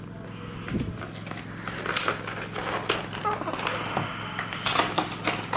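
A cardboard trading-card deck box and its plastic-wrapped contents being opened and handled by hand: crinkling, tearing and small scattered clicks. Underneath runs a steady low hum, which the speaker takes for a water pump outside.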